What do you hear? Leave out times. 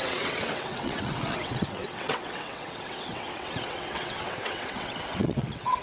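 Several 1/10-scale nitro RC stadium trucks racing on a dirt track, their small engines whining high and sliding up and down in pitch as they speed up and slow down.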